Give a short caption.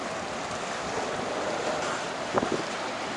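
Steady outdoor noise of motorboat traffic and water on a canal, with wind on the microphone.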